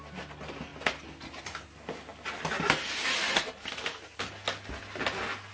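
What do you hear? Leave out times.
Cardboard boxes being handled: a run of knocks and taps.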